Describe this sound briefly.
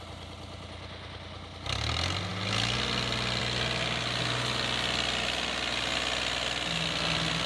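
Ghazi tractor's diesel engine running steadily while hauling a heavily loaded trolley.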